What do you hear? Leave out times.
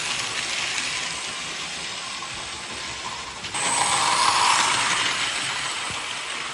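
Hornby OO gauge Toby the Tram Engine model running on the track.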